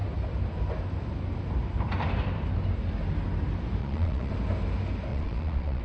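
High-reach demolition excavator running with a steady low drone while its jaw crunches the concrete of an upper floor. Debris clatters down several times, loudest about two seconds in.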